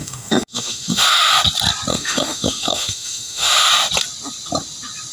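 Native pigs grunting in short, repeated sounds, with two longer, louder calls about a second and a half and three and a half seconds in.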